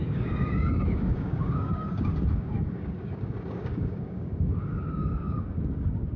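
Riders on a suspended looping roller coaster screaming in three drawn-out cries, over a steady low rumble of the train on its track mixed with wind on the microphone.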